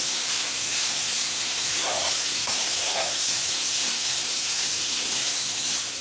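Ground sausage and sliced mushrooms sizzling in a nonstick frying pan as a spatula stirs through them, with one sharp click about two and a half seconds in. The sizzle eases slightly near the end.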